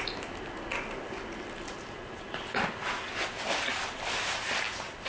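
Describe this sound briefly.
Soft chewing with a few small mouth clicks while pizza is eaten.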